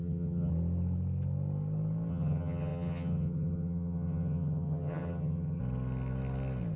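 Ford F-150's 3.7-litre V6 with cat-back straight pipes and no mufflers, heard from inside the cab under hard acceleration. The exhaust note climbs in pitch, drops at an upshift about two and a half seconds in, climbs again and drops at a second upshift near the end.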